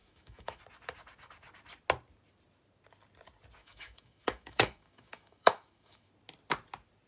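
Clear plastic stamp case being handled: light scratching and rustling of stiff plastic, with a few sharp clicks and taps, the loudest about four and a half and five and a half seconds in.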